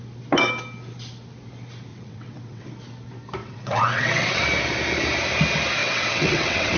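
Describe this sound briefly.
Electric hand mixer beating chocolate cupcake batter in a glass mixing bowl.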